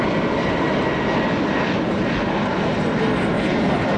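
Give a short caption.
Jet engines of a China Airlines Airbus A330 at takeoff thrust during the climb-out, a steady loud roar with a high whine that slowly falls in pitch as the aircraft climbs away.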